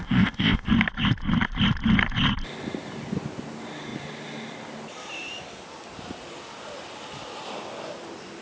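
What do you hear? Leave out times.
Bow drill in use: a wooden spindle spun back and forth by a bow in a wooden fire board, each stroke making a loud friction sound.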